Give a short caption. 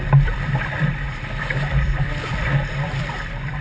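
Boat under way during a sailing race: a steady low rumble of water and wind noise, broken by a few sharp louder knocks or slaps.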